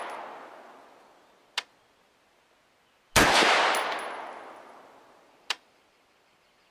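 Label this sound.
rifle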